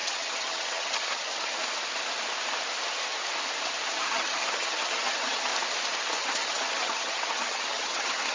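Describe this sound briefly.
Steady soft rain falling: an even hiss of many drops, with faint ticks of single drops.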